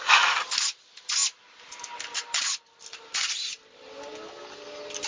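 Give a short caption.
Cordless impact driver run in a string of short bursts, about a dozen, backing out the engine side-case bolts one after another.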